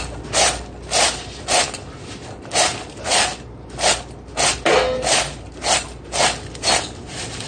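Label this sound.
chickpeas in bowl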